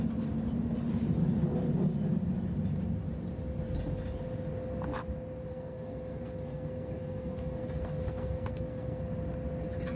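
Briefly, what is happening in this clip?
Inside the cab of an ÖBB 1016 electric locomotive running along the line: a steady low rumble of the running train with a steady tone above it, and a few sharp clicks now and then.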